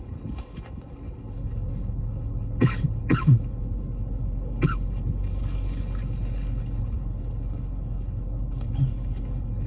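A man coughs while eating: two sharp coughs close together about two and a half seconds in, and one more about four and a half seconds in. A steady low hum of the car runs underneath.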